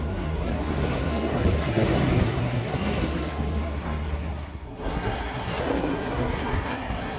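Waves washing over rocks, a continuous rushing that eases briefly about four and a half seconds in, with wind rumbling on the microphone.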